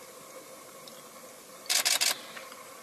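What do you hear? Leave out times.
Vultures squabbling at a carcass: scattered short, harsh noisy bursts.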